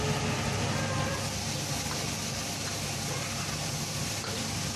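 Food sizzling and steaming in a wok over a running gas wok burner: a steady, dense hiss with no breaks.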